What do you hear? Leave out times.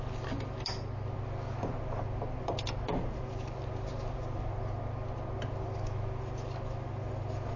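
A few sparse metallic clicks and knocks of a wrench working loose a bolt on a spark plug wire guide bracket.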